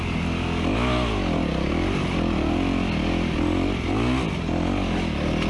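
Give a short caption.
Dirt bike engine, heard close up from on board, revving up and down continuously as the throttle is worked over rough off-road terrain.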